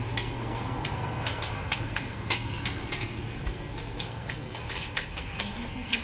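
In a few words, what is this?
room tone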